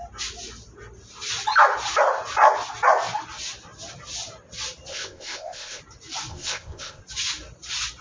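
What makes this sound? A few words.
scrubbing brush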